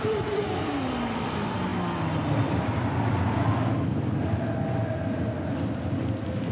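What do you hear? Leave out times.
Crowd noise in an indoor roller hockey arena after a home goal.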